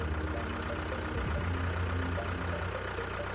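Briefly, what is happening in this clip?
An engine idling steadily with a low, even chugging beat.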